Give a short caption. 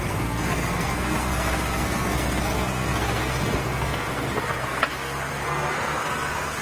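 Polaris ATV engine running while being ridden along a dirt track, its note shifting as the speed changes.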